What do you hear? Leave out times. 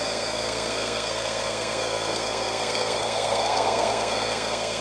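Flatbed tow truck's engine running steadily at idle.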